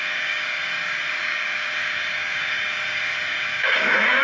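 Class 37 diesel engine sound from a model locomotive's DCC sound decoder, played through a small speaker in the fuel tanks: a quiet, steady engine hum. About three and a half seconds in there is a sudden click, and the engine note climbs in pitch and grows much louder.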